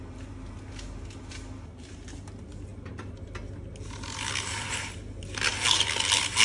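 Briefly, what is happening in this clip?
Uniblend DC-25 corded electric milk frother whisking milk in a plastic cup.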